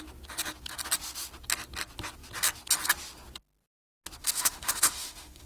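Fountain pen nib scratching across paper while writing a cursive signature: quick uneven strokes, faint, with a break of under a second partway through.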